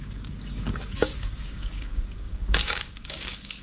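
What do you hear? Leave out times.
A stream of water splashing into a rice cooker's inner pot while a hand swishes the rice, washing it.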